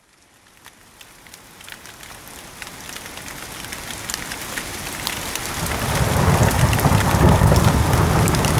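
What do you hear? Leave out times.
Rain falling, with rolling thunder. It fades in from silence.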